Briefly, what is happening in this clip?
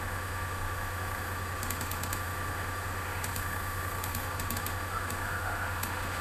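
Typing on a computer keyboard: scattered keystrokes.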